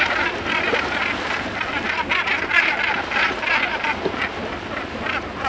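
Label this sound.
gannet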